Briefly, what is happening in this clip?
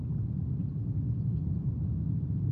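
Steady low outdoor rumble, even throughout, with no distinct calls or events standing out.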